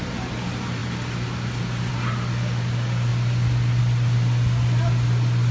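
Steady low electrical hum of the aquarium pumps and filtration running in a fish store, growing slightly louder, with faint voices in the background.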